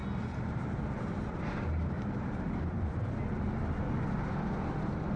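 Steady low rumble of road traffic, with no break in it.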